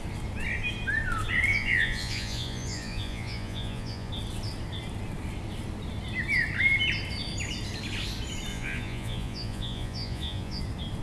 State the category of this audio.
Soundscapes > Nature